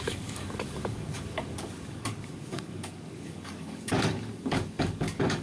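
A series of light knocks and clatters, then several louder knocks close together from about four seconds in.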